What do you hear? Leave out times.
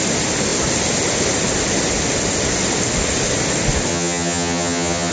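Fast-flowing river water rushing steadily, a strong current.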